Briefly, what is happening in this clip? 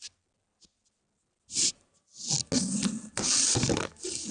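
A few faint clicks.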